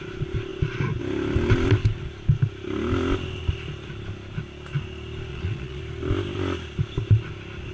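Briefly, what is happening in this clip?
A youth racing quad's engine running at changing throttle over a rough trail, with frequent knocks and rattles from the machine bouncing.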